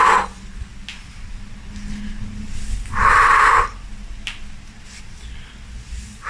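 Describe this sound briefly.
A man's heavy exhalations while doing squats holding a baby.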